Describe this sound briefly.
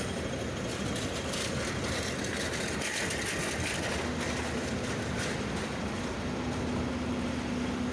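Busy city street traffic noise.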